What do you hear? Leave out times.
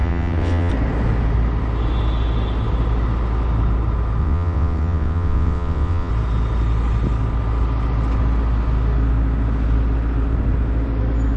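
City street traffic: cars and other vehicles running past and idling in a steady rumble.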